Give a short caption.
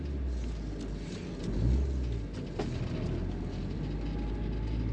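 Supercharged Toyota 3RZ 2.7-litre four-cylinder engine running with a low rumble as the truck drives.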